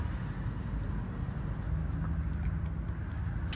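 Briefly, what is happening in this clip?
Steady low outdoor rumble.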